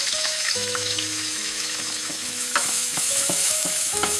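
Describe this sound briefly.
Julienned ginger and minced garlic sizzling in hot oil in a stainless steel pot, stirred with a wooden spoon that clicks and scrapes against the pot.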